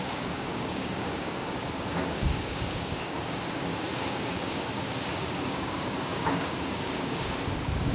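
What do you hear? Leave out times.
Steady rumble and rushing noise of a ship under way on the water.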